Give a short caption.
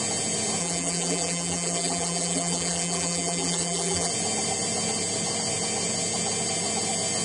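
Hotpoint Ariston washing machine running with a steady hum, unchanging throughout.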